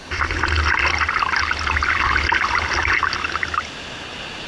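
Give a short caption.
Ocean surf at the waterline of a sandy beach.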